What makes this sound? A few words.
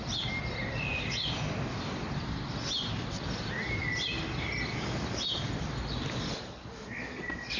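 bird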